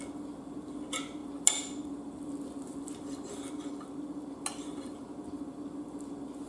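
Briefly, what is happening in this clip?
A knife scraping and clicking against a plate as a thin-cut ribeye steak is cut, steadied with a chopstick. There are a few sharp clicks spread through.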